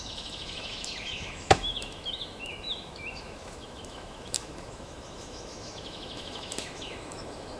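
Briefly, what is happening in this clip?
Axe chopping wood.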